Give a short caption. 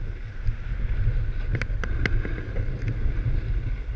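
Edges scraping and hissing over groomed snow during a fast downhill run, with wind rumbling on the camera's microphone.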